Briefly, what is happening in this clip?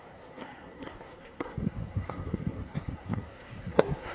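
Tennis rally on a clay court.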